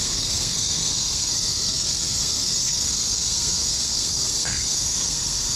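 Wind buffeting the microphone: a steady, fluttering low rumble under a constant high hiss, with no distinct event.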